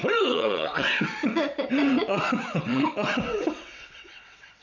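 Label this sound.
laughter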